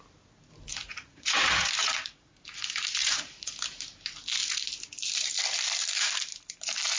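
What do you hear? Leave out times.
Clear cellophane lollipop wrappers crinkling and rustling as they are handled and pulled open, in irregular spells with short pauses.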